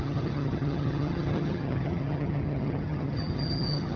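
Motorcycle riding at speed, its engine and the wind and road noise making a steady rumble. A brief high-pitched squeal sounds twice near the end.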